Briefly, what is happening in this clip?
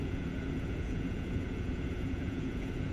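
Boeing 737-800's CFM56 jet engines at low taxi power, heard inside the passenger cabin: a steady, even hum with a few constant tones.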